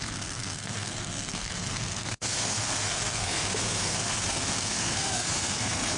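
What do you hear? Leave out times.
Pine trees and brush burning in a forest fire: a dense, steady hiss of the flames.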